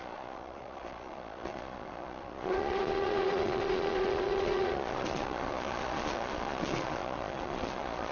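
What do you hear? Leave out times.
A train passing on the railway line: its rumble builds.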